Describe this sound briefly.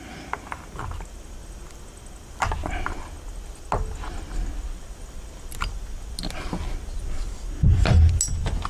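Handling sounds on a partly dismantled STIHL 028 AVS chainsaw: scattered clicks and knocks of hands, tools and small parts against the saw's casing.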